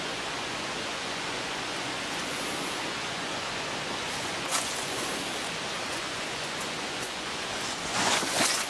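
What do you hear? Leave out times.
Steady, even hiss-like outdoor noise.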